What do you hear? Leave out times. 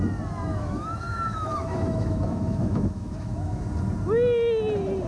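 Small powered kids' roller coaster train running along its track, a steady low rumble with wind on the microphone. Riders let out a few gliding whoops and cries over it.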